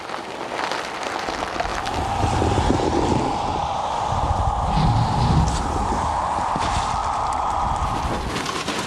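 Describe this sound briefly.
Tesla Cybertruck moving off slowly with a heavy trailer over packed snow.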